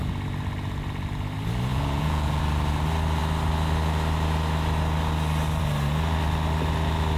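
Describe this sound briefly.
Baumalight 620D mini skid steer engine running steadily at working throttle while the machine digs into a dirt pile to fill its bucket.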